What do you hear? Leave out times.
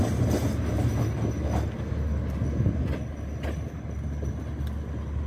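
Passenger coaches of a long express train rolling past, wheels clacking over rail joints.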